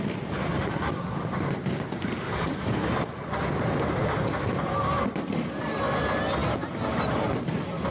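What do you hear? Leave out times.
Aerial fireworks bursting in quick, irregular succession, one bang after another, with a large crowd talking underneath.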